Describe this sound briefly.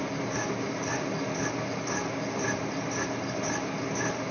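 Boring mill's boring bar turning with its cutter carving through weld metal in a Cat 375 excavator H-link bore.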